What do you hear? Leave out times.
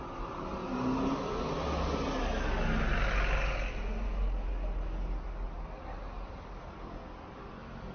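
A diesel city bus driving past close by.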